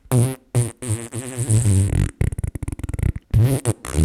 Farts Fake 001.
fake, fart, rectum, bowel, funn, rectal, funny, farts, smell, brew, amek, macabre, breaking, trump, gass, weird